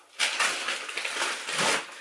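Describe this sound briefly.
Plastic and paper food bags crinkling and rustling as they are handled, in two bursts with a short break between them.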